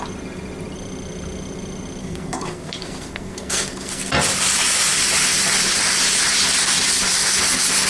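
A cloth rubbed back and forth over a wet wooden cutting board, working the liquid into the wood: a steady, loud scrubbing that starts about halfway through with a sharp knock. Before that there is only faint room tone with a couple of small clicks.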